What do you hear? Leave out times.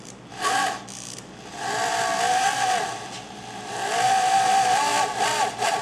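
Electric drill in reverse driving a drill-out extractor bit into a broken exhaust manifold stud on a KA24DE cylinder head, cutting slowly.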